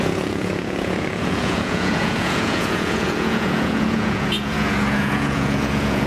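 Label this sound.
traffic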